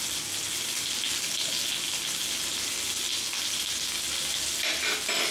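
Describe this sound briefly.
Semolina-coated sardines sizzling steadily as they shallow-fry in oil in a nonstick pan. A few clicks of a spoon against the pan come as the fish are turned.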